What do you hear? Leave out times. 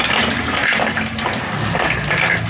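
Child's bicycle with training wheels rolling over concrete, with irregular scrapes and rattles from the wheels and frame.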